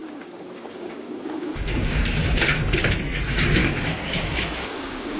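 Caged domestic pigeons cooing, getting louder about halfway through, with a few sharp clicks among them.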